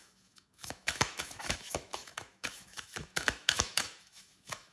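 Oracle card deck being shuffled by hand: a run of quick, irregular card slaps and flicks in clusters, starting about a second in.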